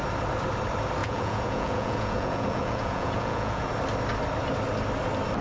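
A fishing boat's engine running steadily: a loud, even, low drone.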